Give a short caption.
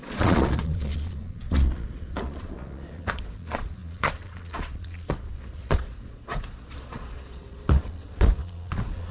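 Footsteps and a run of irregular thuds and knocks as boxes of junk are carried down the stairs of an old house and out to a steel dumpster bin.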